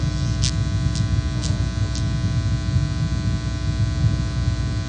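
Steady electrical buzz and hum in the sound system, with four short faint ticks about half a second apart starting about half a second in.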